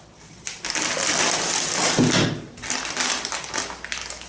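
Clear plastic bag crinkling faintly as hands open and handle it, in two spells of rustling with a short pause about halfway.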